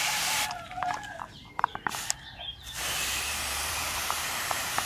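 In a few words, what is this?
sprayer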